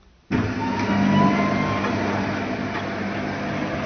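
Luxor WM 1042 front-loading washing machine's drum motor starting abruptly about half a second in, with a brief rising whine, then running steadily as it turns the drum through rinse water.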